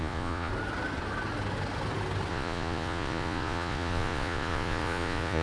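Steady city street traffic: a low rumble of vehicle engines running, with no single sudden event standing out.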